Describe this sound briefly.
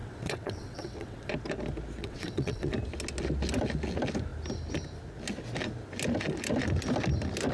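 Small 1/4-inch ratchet with a Phillips bit clicking in rapid runs as screws are driven in to fasten a bracket, among knocks and rattles of plastic parts being handled.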